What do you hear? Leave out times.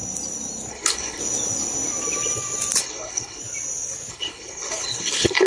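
Chili peppers being plucked from the plant by hand.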